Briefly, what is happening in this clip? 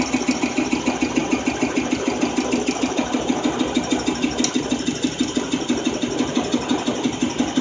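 Half-scale Essex caloric (Stirling-cycle hot-air) engine running steadily on torch heat, its moving parts making a rapid, even mechanical clatter.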